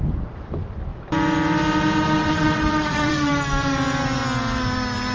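A loud, sustained horn-like tone starts abruptly about a second in, slides slowly down in pitch for about four seconds, and cuts off suddenly.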